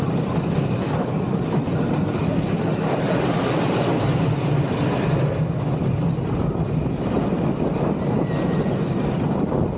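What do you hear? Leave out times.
Custom Coasters International wooden roller coaster train running at speed over its wooden track, a loud, steady rumble of wheels on the timber structure mixed with rushing air, heard from the front car.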